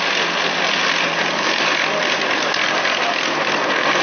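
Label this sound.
aircraft engine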